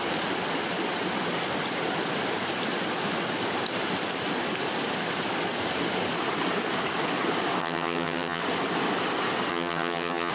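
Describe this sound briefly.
Steady rushing of flowing stream water, even and unbroken.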